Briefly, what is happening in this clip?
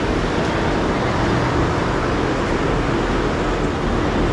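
Busy street ambience: steady traffic noise from passing motorbikes and vehicles, with voices of people nearby.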